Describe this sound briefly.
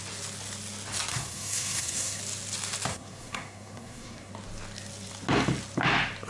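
Cling film and a silicone mold being handled on a tabletop: a low steady hum with a few short rustles and thumps.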